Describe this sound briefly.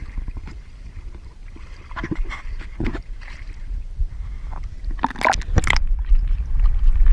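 Water splashing and sloshing right against an action camera held at the waterline.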